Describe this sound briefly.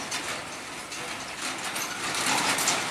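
Hino truck with an empty slatted cargo body crossing railway tracks slowly, its body and frame rattling and clanking in a dense run of knocks over the engine.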